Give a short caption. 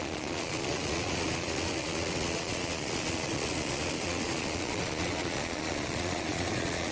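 Steady, even rushing noise that holds at one level throughout, with no distinct events.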